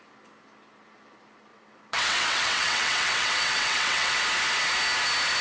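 Black & Decker 20-volt cordless electric chainsaw switched on a little over one and a half seconds in, then running very loud and steady, a rushing noise with a high whine in it, with the chain turning free in the air. Before it starts, a few faint clicks of the saw being handled.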